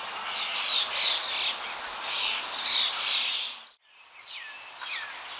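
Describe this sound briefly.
Many small birds chirping and singing over a steady background hiss.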